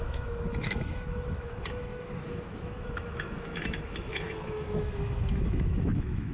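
A steady whine that rises slightly and then falls away, fading out about five seconds in, with scattered sharp clicks and a low wind rumble on the microphone that grows louder near the end.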